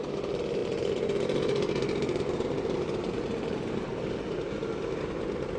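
A procession of motor scooters riding slowly past one after another on a wet road, their small engines making a continuous, steady drone.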